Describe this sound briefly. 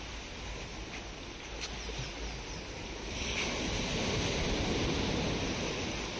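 Sea surf washing against a rocky shore, with wind rumbling on the microphone.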